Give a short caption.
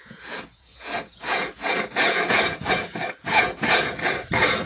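Meat grinder grinding salted pretzel sticks, a steady dense grinding and crushing noise.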